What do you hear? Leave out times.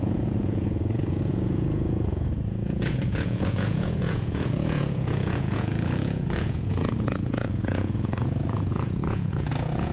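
Off-road vehicle engine running steadily while riding a dirt trail, with frequent clattering and scraping of stones and loose parts throughout.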